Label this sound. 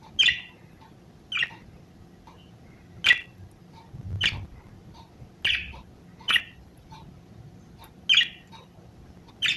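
budgerigar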